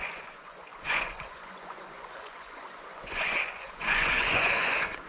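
River water running over a trout stream, with a few brief noisy swells; the loudest, about four seconds in, lasts about a second.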